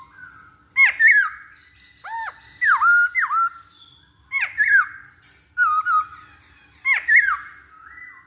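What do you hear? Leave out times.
Black-throated laughingthrush (poksay Hongkong) singing.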